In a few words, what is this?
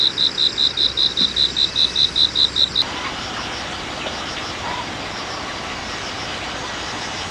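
insects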